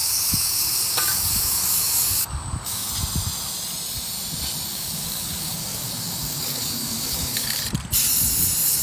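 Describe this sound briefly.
Aerosol spray paint can hissing in long bursts as paint is sprayed onto water for hydro dipping.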